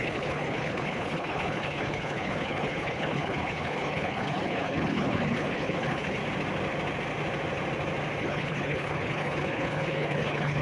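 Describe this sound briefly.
Volvo B11R double-decker coach's 11-litre six-cylinder diesel idling steadily, an even hum that does not change.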